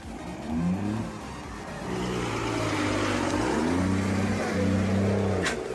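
Volkswagen Constellation truck's diesel engine revving: the pitch climbs about a second in, dips and climbs again near the middle, then holds at high revs with a rushing noise under it. It cuts off with a click just before the end.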